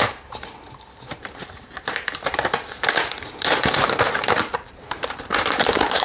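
Paper towel crinkling and rustling as it is rubbed and crumpled in the hands while wiping, in several crackly spells, busiest in the second half.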